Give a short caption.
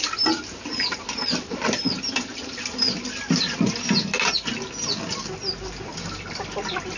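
Water splashing and pouring, with knocks and clatter from a steamer pot as its old water is changed for fresh. Small birds chirp over and over in the background.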